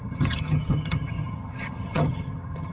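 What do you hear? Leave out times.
Clicks and knocks from a travel trailer's exterior storage compartment door as it is unlatched and lifted open.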